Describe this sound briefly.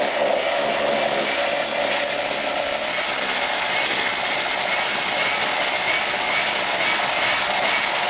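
A power tool running continuously, with a steady noise and a thin, slightly wavering high whine.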